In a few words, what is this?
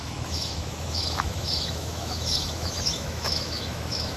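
footsteps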